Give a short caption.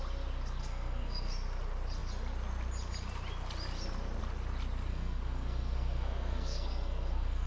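Steady rush of river water flowing over rocks.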